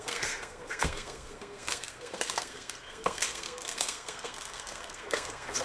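Trading cards and packs being handled on a table: irregular rustling and light clicks and taps as cards are slid and set down, with a soft knock about a second in.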